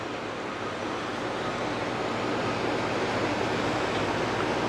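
Cruise ship under way: a steady rushing of wind and water over a low engine hum, growing gradually louder.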